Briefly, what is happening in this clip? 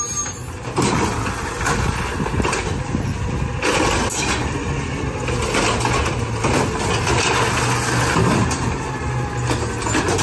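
Natural-gas Peterbilt 320 garbage truck with an Amrep automated side-loader arm working curbside carts. The engine revs up and falls back several times as the arm's hydraulics lift and dump the carts, over a steady idle.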